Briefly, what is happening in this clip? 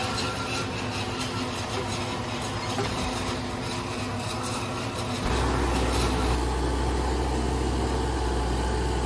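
New Holland tractor engine running steadily under load, driving a tractor-drawn forage harvester that chops standing silage corn and blows it through its spout into a trailer: a continuous machine drone with fine crackling.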